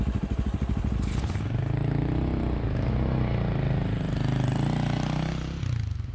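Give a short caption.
Motorcycle engine held at high, steady revs.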